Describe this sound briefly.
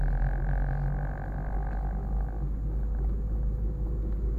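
Steady low rumble of a car's engine and tyres heard from inside the cabin while driving slowly.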